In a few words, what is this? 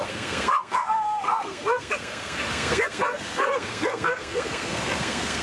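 dog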